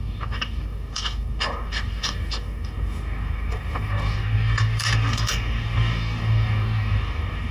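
Scattered small clicks and taps of hands working plastic and metal parts at the handle of a Husqvarna 365 chainsaw, over a low steady hum that grows a little stronger about halfway through.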